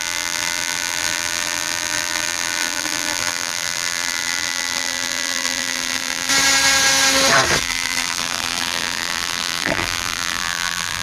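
Corded rotary tool with a small bit drilling holes in a plastic model floor panel: a steady high-pitched motor whine that sags slightly in pitch under load, with two sharp clicks. It winds down near the end.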